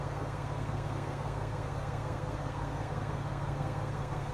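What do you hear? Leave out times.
An engine running steadily at idle.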